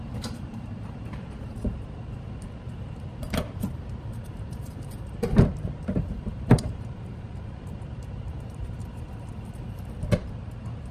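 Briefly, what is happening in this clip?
A few sharp knocks of a knife and fish on a cutting board in a stainless steel sink.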